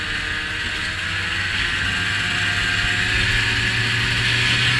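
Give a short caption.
A vehicle's engine running steadily.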